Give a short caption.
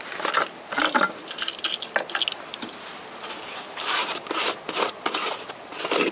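Plastic bottles and caps being handled, with sharp clicks and knocks.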